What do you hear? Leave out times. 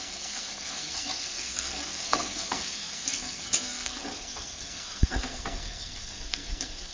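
Chopped onions and spices sizzling in hot mustard oil in a metal pan while a metal spatula stirs and scrapes through them. A few sharp clicks of the spatula against the pan.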